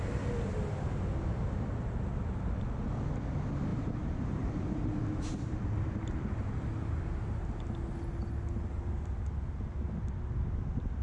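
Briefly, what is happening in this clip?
Road traffic going by.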